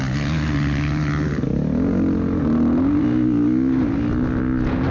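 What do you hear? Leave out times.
Dirt bike engine being ridden hard.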